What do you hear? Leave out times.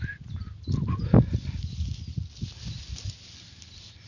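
Grass and leafy weeds rustling as a hand brushes through and parts them, with rumbling wind and handling noise on a phone microphone.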